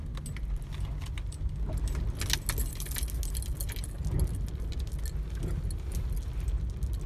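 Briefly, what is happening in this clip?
Car driving through flooded, rain-soaked streets, heard from inside the cabin: a steady low rumble.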